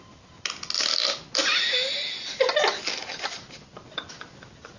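Air blown through a drinking straw into a lump of slime, sputtering and squelching as it escapes, in several short bursts between about one and three seconds in, then fading away.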